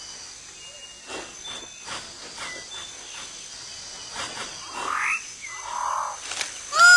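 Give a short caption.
Tropical rainforest ambience with faint scattered chirps and rising whistled notes.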